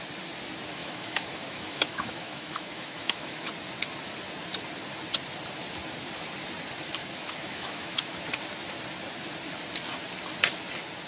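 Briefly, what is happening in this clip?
A person eating by hand, with sharp, irregular mouth smacks and clicks from chewing over a steady background hiss.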